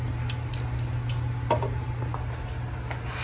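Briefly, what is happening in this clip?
Metal kitchen tongs clicking over a stainless pan and set down on a wooden cutting board, over a steady low hum.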